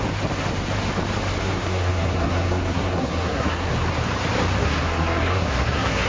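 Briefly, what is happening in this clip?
Engine of a Thai long-tail canal boat running steadily under way, heard from on board, with water splashing along the hull.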